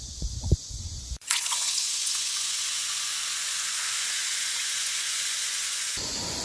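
A few soft chewing sounds as a fresh fig is eaten. About one and a half seconds in, a quiet, steady, high-pitched sizzle of shrimp fried rice in a hot frying pan takes over.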